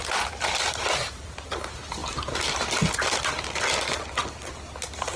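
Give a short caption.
Clear plastic wrapper crinkling and tearing as a dog cookie is unwrapped.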